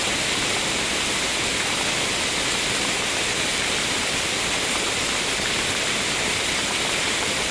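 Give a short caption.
Steady rain falling during a night thunderstorm, an even hiss.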